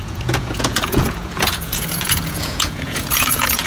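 A bunch of keys jangling in short, irregular clinks, with a soft thump about a second in.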